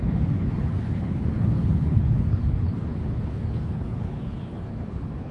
中興公園, 信義區 Taipei City - Thunder sound
in the Park, Thunder sound
Zoom H2n MS+XY